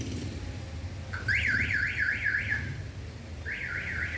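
Car alarm sounding in repeated rising whoops, about four a second, in two short bursts, over a steady low rumble.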